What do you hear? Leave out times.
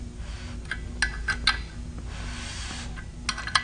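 Scattered metallic clicks and clinks.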